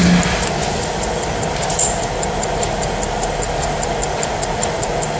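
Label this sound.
pocket watch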